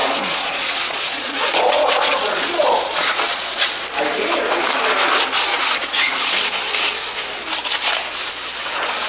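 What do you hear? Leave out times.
Cloth rag rubbing in repeated quick strokes over the sanded, primed steel rocker panel of a 2005 Ford Escape, with people talking in the background.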